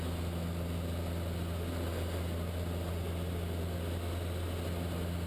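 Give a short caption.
Cessna 152's four-cylinder Lycoming O-235 engine and propeller running steadily in flight, heard inside the cabin as a loud, constant low hum that doesn't change in pitch.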